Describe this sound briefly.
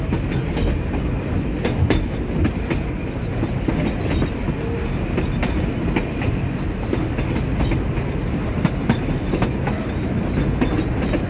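Puffing Billy narrow-gauge train running along the track, heard from an open-sided carriage: a steady rumble of wheels on rail with many sharp clicks and clacks throughout.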